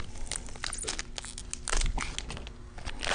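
Clear plastic packaging of a frozen steak being torn open and crinkled by hand: irregular sharp crackles and rips, the loudest about halfway through and near the end.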